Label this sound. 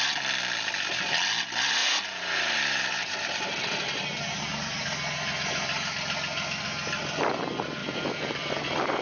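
truck engine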